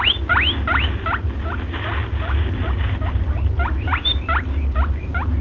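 Rapid high squeaks from a small animal, used as the rabbit's sound. Each squeak sweeps sharply up in pitch, several a second, thinning out briefly in the middle, over a steady low hum.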